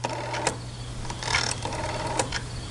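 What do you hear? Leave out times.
Rapid mechanical clicking in short repeated runs, over a steady low hum.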